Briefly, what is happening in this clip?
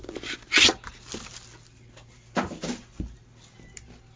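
Plastic shrink wrap being torn and pulled off a sealed trading-card box: irregular crinkling, tearing rustles with several louder rips, over a faint steady low hum.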